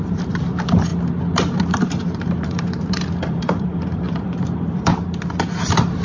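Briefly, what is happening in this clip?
Small objects and a cable clicking, knocking and scraping on a desk as they are handled, over a steady low hum.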